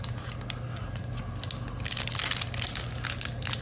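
Foil trading-card booster pack being torn open by hand: crinkling and tearing crackles that grow louder and busier about two seconds in.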